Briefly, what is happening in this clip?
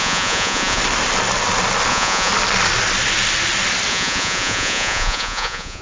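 Cola poured from a can into a glass, the carbonated foam fizzing with a steady hiss.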